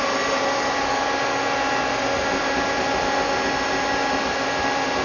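Steady hum of a Mazak CNC lathe standing at idle, with several steady tones held at one pitch over an even machine noise.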